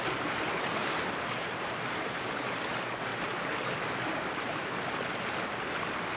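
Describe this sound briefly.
Steady rush of a river's running water: an even, faint hiss with no distinct events.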